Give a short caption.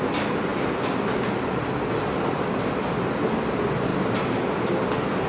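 Steady classroom background noise: an even, continuous rush with no voices.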